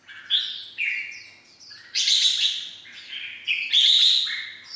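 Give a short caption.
Red-whiskered bulbul calling repeatedly.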